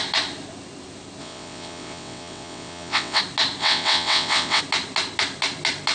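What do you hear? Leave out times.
A small brass hammer tapping lightly and quickly on a katana's hilt during disassembly.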